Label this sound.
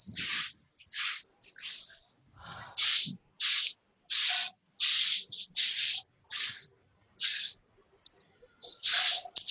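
microphone noise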